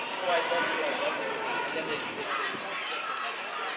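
Indistinct chatter of a crowd of marchers walking along a city street, with several voices talking over one another. It grows gradually quieter toward the end.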